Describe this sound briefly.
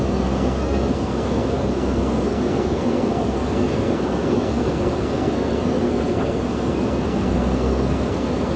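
Diesel engine of a JCB backhoe loader running steadily, with no sudden knocks or changes in pitch.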